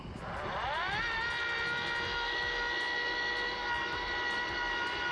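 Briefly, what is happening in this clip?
Ryobi 40V HP brushless cordless earth auger's electric motor whining on its low speed setting as its 8-inch bit bores into the post hole.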